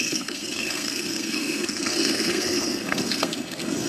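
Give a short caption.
Planet Industrials Kerr Stuart Victory 0-6-0 tank locomotive, an OO gauge model, running on its track with a train of vans.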